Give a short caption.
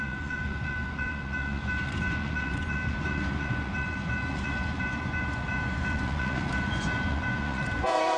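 EMD GP9 diesel locomotive approaching with its engine rumbling and a steady high ringing underneath.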